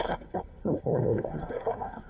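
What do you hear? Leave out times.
Muffled underwater sound heard through an action camera's waterproof housing on a free dive: dull water noise with scattered small clicks and knocks.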